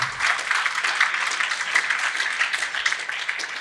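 Audience applauding, the clapping tapering off over about four seconds.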